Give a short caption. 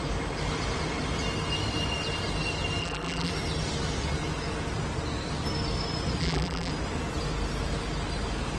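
C151A MRT train pulling into the platform and slowing to a stop.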